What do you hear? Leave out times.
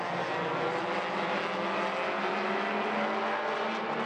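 A pack of tuner-class race cars running at race speed on a paved oval, their engines droning together, the pitch rising and falling as cars accelerate, lift and pass.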